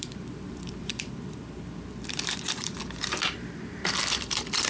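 Small plastic zip bags holding pewter miniatures crinkling and rustling as they are handled, with a few light clicks at first. The handling gets busier from about halfway through.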